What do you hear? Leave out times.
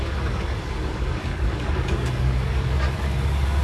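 1967 Kaiser Jeep M715's Tornado overhead-cam straight-six running as the truck drives along, heard from inside the cab.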